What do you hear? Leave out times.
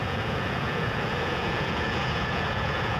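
Airbus A330-203's General Electric CF6-80E1 turbofan engines spooling up to take-off thrust.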